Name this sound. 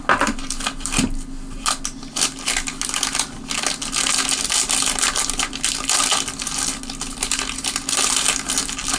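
foil wrapper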